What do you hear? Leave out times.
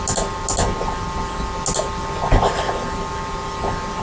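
Computer mouse clicking: about seven short, sharp clicks at irregular intervals, some in quick pairs, over a faint steady hum.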